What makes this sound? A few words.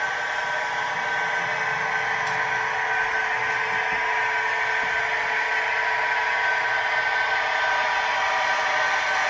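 model train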